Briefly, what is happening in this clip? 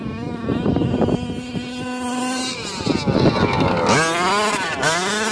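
Full-mod 30.5cc two-stroke engine of a 1/5-scale HPI Baja 5SC RC truck, revving hard in repeated bursts of throttle, its pitch climbing and dropping again and again.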